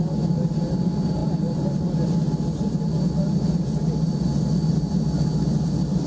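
Boeing 787 Dreamliner's jet engines running at taxi power as the airliner rolls past: a steady low rumble with a thin, high, steady whine over it.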